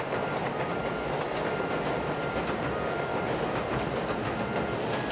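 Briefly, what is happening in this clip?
KiHa 85 diesel limited-express train running on the rails. The rumble of wheels and engines grows steadily louder, with scattered clicks of the wheels over the track.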